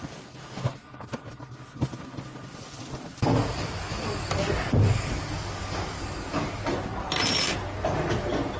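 Small metal handling sounds as a silver wire coil is taken off a hand-cranked wire winder and worked with pliers: faint clicks and taps, one sharp knock about five seconds in, and a brief bright rattle a couple of seconds later.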